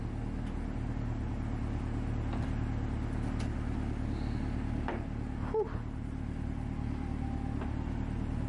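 A car's engine idling steadily while its power-folding convertible roof is raised, with a few faint clicks from the roof mechanism.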